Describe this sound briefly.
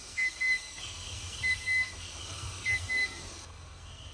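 Chestnut-winged cuckoo calling.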